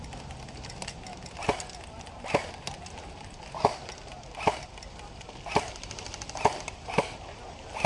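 Airsoft rifle firing single semi-automatic shots, about nine sharp cracks spaced roughly a second apart.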